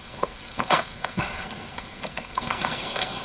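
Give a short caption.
Sparse plastic clicks and taps as a CD-ROM drive's plastic frame and tray-motor circuit board are handled and pried at with a small tool.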